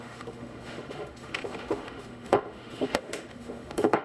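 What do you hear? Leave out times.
Kitchen utensils clinking and knocking against dishes and pans: about eight sharp, separate clinks.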